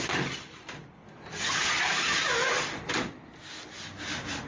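Sheets of galvanized steel sliding and scraping over one another on a workbench. There are two long scrapes, the second lasting about a second, then a short sharp scrape and a few lighter scuffs.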